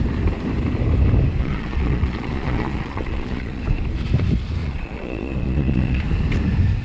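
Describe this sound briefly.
Wind buffeting the microphone: a loud rumbling noise that swells and drops unevenly.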